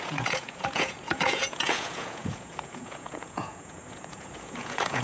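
Digging tool striking and scraping hard, dry soil and roots at the base of a tree: a quick run of sharp chopping strikes in the first two seconds, then only a few scattered scrapes and knocks.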